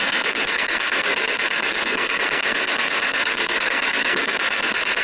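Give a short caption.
P-SB7 spirit box sweeping rapidly through radio frequencies, played through a portable speaker: a steady hiss of static chopped into a fast, even flutter, with only scraps of broadcast sound.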